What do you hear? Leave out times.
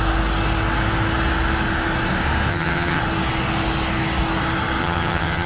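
Handheld electric heat gun running steadily, its fan blowing with a constant hum while it heat-shrinks ceramic tint film to the curve of a car's rear window glass.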